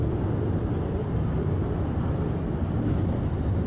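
Steady low background rumble with no clear source, and a single short click near the end.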